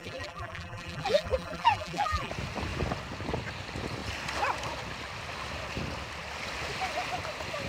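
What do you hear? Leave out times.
Small waves lapping steadily on a pebble lakeshore.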